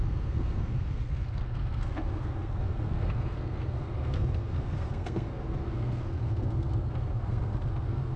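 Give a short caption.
Steady low rumble of wind on the microphone during a ride along city streets, with traffic noise and scattered light knocks.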